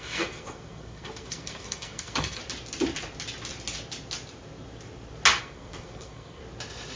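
A few short clicks and knocks from handling at a kitchen stove and frying pan, the sharpest about five seconds in, over a low steady hum.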